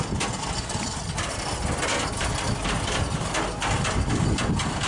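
An engine running steadily, with scattered clicks and knocks.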